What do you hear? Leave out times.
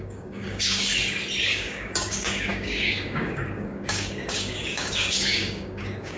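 A steel spoon clinking and scraping on a steel plate, with short slurps as rice gruel is eaten from the spoon, over a steady low hum.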